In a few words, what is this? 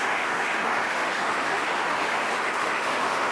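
applause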